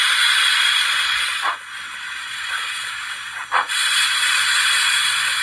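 Recorded steam hiss from the sound decoder of a Rapido OO gauge Hunslet 16-inch 0-6-0 saddle tank model, the function taken for the cylinder drain cocks blowing. It is loud for about two seconds, drops back to a quieter hiss, then comes back loud for another two seconds, with a short click at each change.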